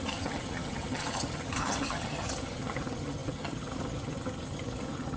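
Vegetable soup boiling in a pot, a steady bubbling with small pops, while a silicone spatula stirs in a cornflour slurry to thicken it.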